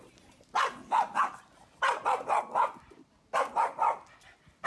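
Boston terrier barking in quick runs of three or four barks, with short gaps between the runs, about eleven barks in all.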